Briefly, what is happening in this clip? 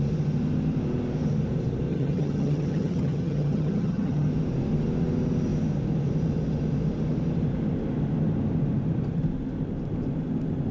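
Car engine and road noise heard from inside the cabin while driving.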